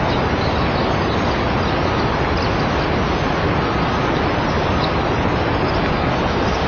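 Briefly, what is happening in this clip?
Steady outdoor background hiss with faint, scattered calls of distant birds.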